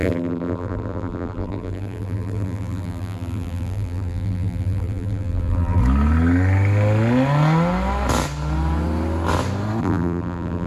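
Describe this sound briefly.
Several turbocharged hot hatchbacks accelerating hard, one after another, starting with a Seat Leon Cupra's 2.0 four-cylinder pulling away. The engine note rises again and again through the gears, falls back at each shift, and is broken by a few sharp cracks from the exhaust.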